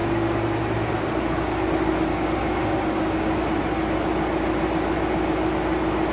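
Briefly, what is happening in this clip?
Truck-mounted mobile crane's diesel engine running steadily under load while it works its boom.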